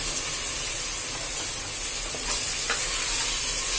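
Sliced tomatoes and onions frying in oil, sizzling steadily while a wooden spatula stirs them through the pan, with a couple of light knocks from the spatula about two and a half and three seconds in.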